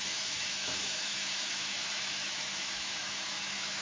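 Pork, chicken and carrot slices sizzling in hot pork oil in a wok: a steady hiss that fades slightly.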